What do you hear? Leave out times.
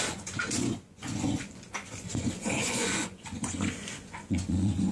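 English bulldog eating raw minced meat from a stainless steel bowl: rapid, wet chewing and smacking that runs almost without a break.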